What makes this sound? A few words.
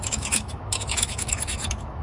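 knife scraping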